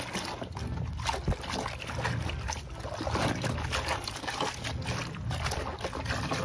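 Hand sloshing and scrubbing in a metal basin of foamy soapy water, with irregular splashes.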